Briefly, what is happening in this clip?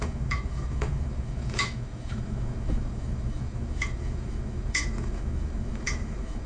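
Metal spoon clinking against a bowl, about a dozen short, irregular clicks with a brief ring, over a steady low hum.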